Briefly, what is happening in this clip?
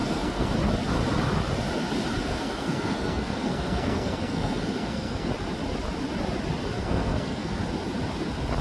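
Heavy typhoon-driven surf breaking over and around rocks, a steady, unbroken rush of churning water and foam.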